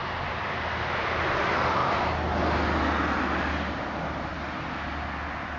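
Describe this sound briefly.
Road traffic.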